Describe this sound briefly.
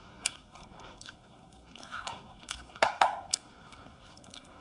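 Shaved ice made from frozen sparkling water being bitten and chewed.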